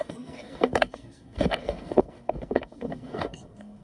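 Handling noise on a phone's built-in microphone: irregular knocks and rubbing as the phone is grabbed and moved about in the hand.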